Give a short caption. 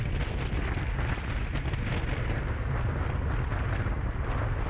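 Wind buffeting on the microphone of a bicycle action camera as the road bike rides at speed: a loud, steady, low rumble with no breaks.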